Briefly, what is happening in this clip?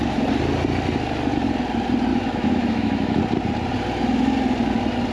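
KTM 890 Adventure R's parallel-twin engine running at low revs as the bike is ridden slowly on dirt.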